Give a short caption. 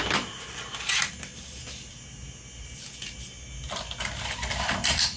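A 3.5-inch floppy disk pushed into a TEAC FD-235HF floppy drive, clicking sharply as it seats, amid a few scattered mechanical clicks and handling clatter.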